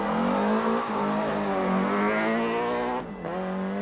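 Peugeot 306 Group A rally car's 2-litre four-cylinder engine under hard acceleration, its note climbing slowly in pitch. A short break comes about three seconds in, then the engine pulls on again.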